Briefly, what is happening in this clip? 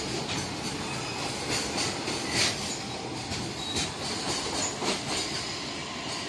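A container freight train's wagons run past on steel wheels: a steady rumble with wheels clicking over rail joints and squealing.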